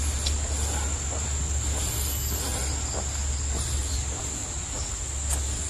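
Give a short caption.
Forest insects droning steadily at one high pitch, with faint footsteps on the trail now and then.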